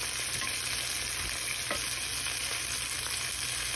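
Sliced red chilies, onion and ginger sizzling in hot oil in a frying pan, a steady hiss with a few faint clicks.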